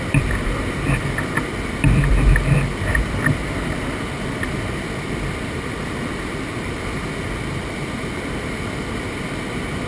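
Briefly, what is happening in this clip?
Kayak on the move, heard through a housed action camera.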